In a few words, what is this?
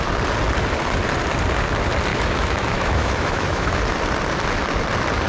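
water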